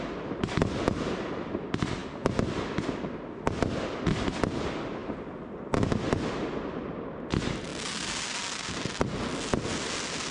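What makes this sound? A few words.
fireworks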